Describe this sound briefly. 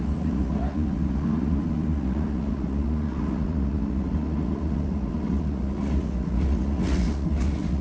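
Inside a 2008 ADL Enviro 300 bus with a ZF Ecomat automatic gearbox, pulling away and accelerating.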